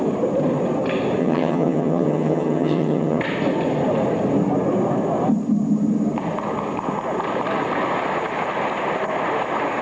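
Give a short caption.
Sharp clacks, many in quick succession, as a long staff and a three-section staff strike each other in a sparring duel, over steady crowd noise in a large arena hall.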